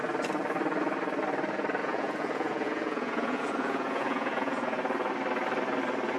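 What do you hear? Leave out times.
A steady motor drone with a many-toned hum, running without a break and without changing pitch.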